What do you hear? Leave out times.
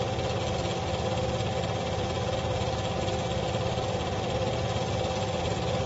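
A motor running steadily with a constant hum and a fast, even low pulsing, unchanged throughout.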